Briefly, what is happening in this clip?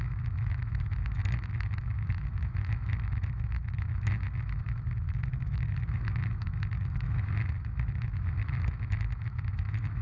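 Roller ski wheels rolling fast over coarse asphalt, close up.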